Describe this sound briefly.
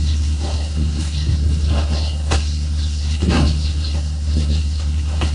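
Birds chirping over a steady low hum.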